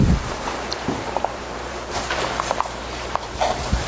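Steady electrical hum and room noise in a lecture room, with one dull low thump just after the start and scattered light taps and clicks after it.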